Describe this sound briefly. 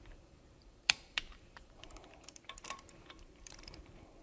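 Torque wrench on differential cover bolts: short runs of ratchet ticking and several single sharp clicks as the bolts are brought up to 19 foot-pounds in a cross pattern.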